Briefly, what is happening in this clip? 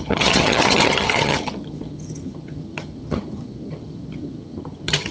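Clear plastic bag crinkling as a hand rummages in it for small cookies, in two bursts.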